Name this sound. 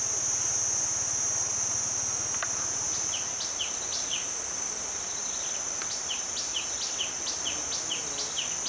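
insects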